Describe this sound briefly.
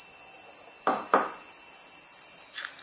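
Steady high-pitched chorus of insects, cicadas or crickets, with food and dishes being handled over it: rustling of baking paper and several sharp knocks and clinks of a plate and glass set on a wooden table.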